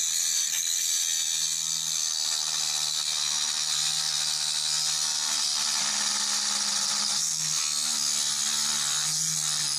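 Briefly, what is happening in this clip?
Handheld rotary tool with a cut-off disc running at speed and cutting through a plastic moulding.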